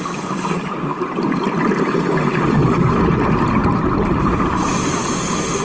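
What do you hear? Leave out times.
A scuba diver's breathing through a demand regulator, heard through an underwater camera housing.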